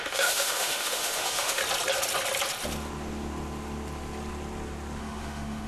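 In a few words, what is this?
water, outboard motor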